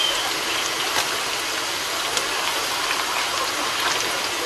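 Cubes of tofu deep-frying in hot oil in a wok: a steady sizzle with small scattered pops and crackles.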